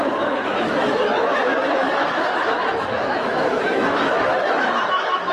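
Large audience laughing and chattering, a dense steady crowd noise with no single voice standing out.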